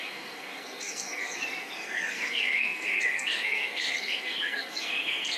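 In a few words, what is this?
songbird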